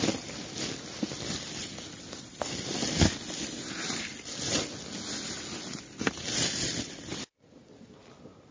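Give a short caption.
Dry chopped hay rustling and crackling against a sack and a plastic bowl as it is handled, with a few sharp knocks along the way.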